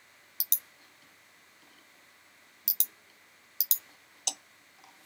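Computer mouse clicking against near silence: three quick paired clicks, press and release, then a single click, and a short soft noise just before the end.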